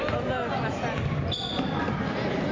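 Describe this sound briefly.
Basketball game in a large gym: a ball bouncing on the hardwood court, a few short high squeaks of shoes on the floor, and spectators' voices, all echoing in the hall.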